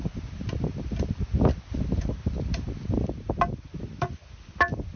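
Long wooden pestle pounding cardamom and dried ginger in a stone mortar (ural). It makes a steady rhythm of thuds, about two strokes a second, while wind buffets the microphone with a low rumble.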